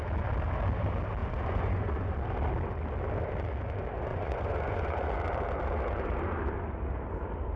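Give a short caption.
Twin Pratt & Whitney F100 turbofans of F-15 fighters in full afterburner on take-off: loud, steady jet noise that fades somewhat as the first jet climbs away.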